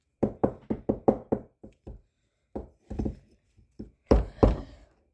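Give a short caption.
A small plastic pick chipping and scraping at a plaster dig block.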